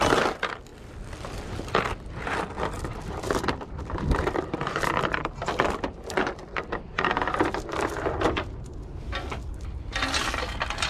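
Metal chain rattling and clinking against plastic dumpster lids as it is handled, with repeated knocks and clatters.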